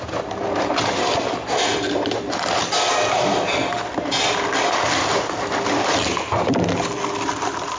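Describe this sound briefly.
Cardboard mailer box being opened by hand and its kraft-paper packing rustled and crinkled, with many irregular crackles and rips.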